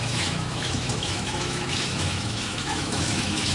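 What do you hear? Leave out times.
Water running from a kitchen tap into a stainless steel sink while a blue plastic strainer is rinsed under it by hand, with small clatters of the plastic.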